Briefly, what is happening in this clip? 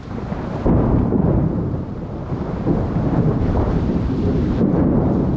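Heavy rainstorm on a car heard from inside: rain drumming on the roof and glass over a deep rumble.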